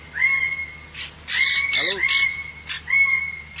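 Yellow-crested cockatoo giving harsh, short screeches, the loudest pair about one and a half to two seconds in and another just before the end.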